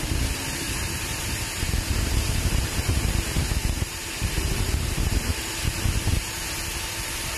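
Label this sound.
angle grinder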